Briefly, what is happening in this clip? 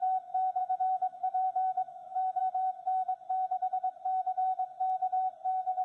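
Morse code signal heard through a software-defined radio receiver tuned to the 40-metre amateur band.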